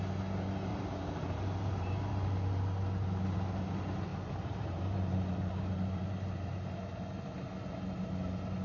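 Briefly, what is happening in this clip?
Kubota crawler rice combine harvester's diesel engine running steadily under harvesting load.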